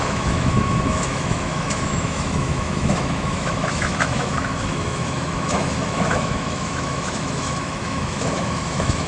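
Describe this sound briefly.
Tracked hydraulic excavator's diesel engine running steadily under a constant whine while the machine pulls down a brick wall. Bursts of brick and rubble crashing down come several times.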